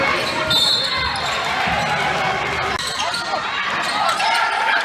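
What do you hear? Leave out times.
Basketball being dribbled and bouncing on a hardwood gym floor, with short high squeaks several times, typical of sneakers on the court. Voices of players and spectators echo in the large hall.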